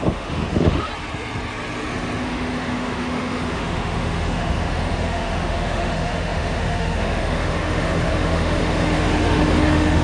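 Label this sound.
car engine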